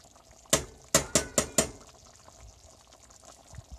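A metal utensil knocked five times in quick succession against the skillet, about a second in, over the faint bubbling of Hamburger Helper simmering in the pan.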